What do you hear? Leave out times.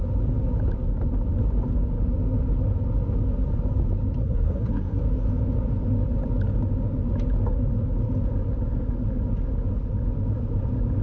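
Steady low rumble of wind and road noise on a camera carried on a bicycle riding in a road race.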